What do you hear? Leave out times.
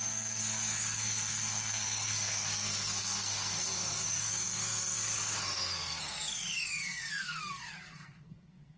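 Radio-controlled model helicopter hovering, a steady high-pitched motor whine over the hum of its rotor blades.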